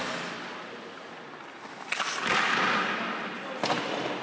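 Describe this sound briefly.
A hockey goalie's skate blades and leg pads scraping and sliding across rink ice, with a hiss trailing after each push. Several sharp knocks of pucks and sticks cut in.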